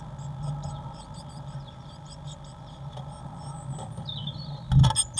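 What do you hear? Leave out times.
Great tit at a wooden nest box.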